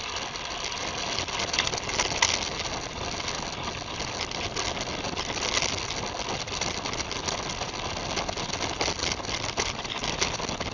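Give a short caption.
Titus FTM mountain bike rolling fast along a bumpy dirt trail: a continuous rush of tyre and wind noise, with the bike rattling and knocking over the bumps.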